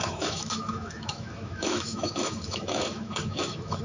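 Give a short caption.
Close-miked eating sounds: chewing with wet mouth smacks, and the squishing of fingers mixing rice into curry on a steel plate, with many irregular sharp clicks.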